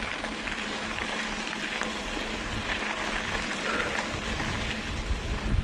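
Hardtail mountain bike rolling over a dry dirt trail: steady tyre noise on the dirt with a few sharp clicks from the bike, and wind rumbling on the action camera's microphone, growing stronger near the end.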